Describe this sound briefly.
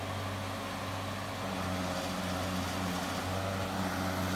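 New Holland 8360 tractor's diesel engine working under steady load, driving a trailed forage harvester that is chopping grass, with the harvester's whir and rush over the engine note. The sound grows louder as the outfit comes closer.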